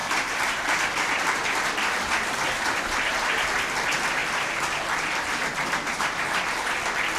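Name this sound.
applause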